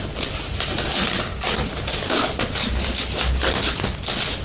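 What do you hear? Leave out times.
Plastic wrap crinkling and tearing as it is slit with a knife and peeled off a wrapped stack of bars, in irregular crackles and rips.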